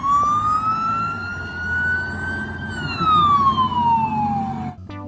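Traffic police car siren sounding one slow wail: the pitch rises for nearly three seconds, falls for about two more, then cuts off near the end.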